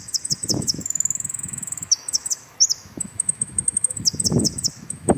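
Caged saffron finch singing: quick runs of sharp, falling high notes with a held high whistle, in two or three phrases. Low rustling noise runs underneath and swells near the end.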